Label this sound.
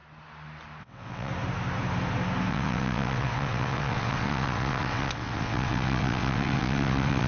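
car engine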